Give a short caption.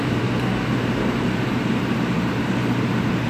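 Steady low hum with an even hiss over it: room machinery or equipment fans running.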